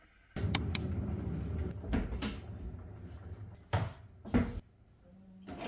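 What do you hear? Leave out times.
Kitchen handling sounds: a cupboard door and items being knocked and set down on a counter, a couple of sharp clicks and several knocks over a low rumble.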